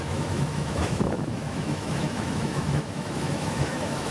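Hong Kong Peak Tram funicular car running along its track: a steady rumble and rattle of wheels on rails.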